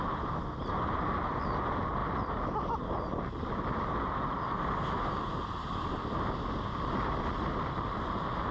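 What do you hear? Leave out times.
Surf breaking and washing up the beach, with wind buffeting the microphone in a loud, steady rush.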